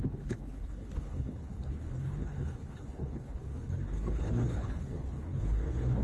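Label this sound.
car engine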